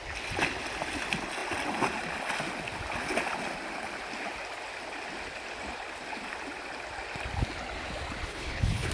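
River water flowing steadily, with splashes in the first few seconds as a Bucovina Shepherd dog wades in from the bank. A brief low rumble near the end.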